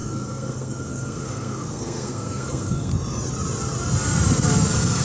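Walkera V120D02S mini electric RC helicopter flying, its motor and rotor whine swinging up and down in pitch as it manoeuvres. Gusty wind buffets the microphone, growing louder in the second half.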